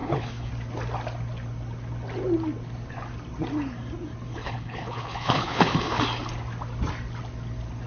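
Swimming-pool water splashing as children swim and thrash through it, in a series of short splashes with the loudest burst about five and a half seconds in.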